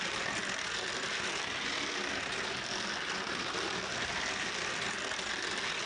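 Battery-powered Magic Tracks light-up toy car running steadily around its flexible plastic track, its small electric motor and plastic gears whirring without a break.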